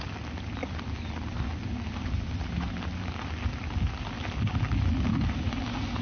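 Light rain pattering on an umbrella, with scattered drops ticking steadily and a couple of sharper taps near the end.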